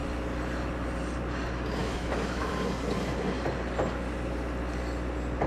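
Steady rumbling outdoor noise over a constant low hum, with a couple of faint knocks near the end.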